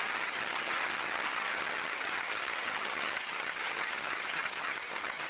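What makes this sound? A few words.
applause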